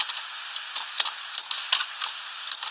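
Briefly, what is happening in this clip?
Great spotted woodpecker pecking at seeds on a bird feeder: irregular sharp taps and clicks, often in quick clusters of a few.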